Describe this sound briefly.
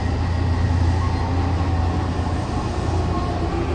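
Odakyu 8000 series motor car DeHa 8116 running, its IGBT-VVVF inverter and traction motors whining over a steady low rumble of the train on the rails.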